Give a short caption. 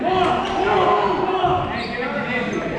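A basketball bouncing on a hardwood gym floor.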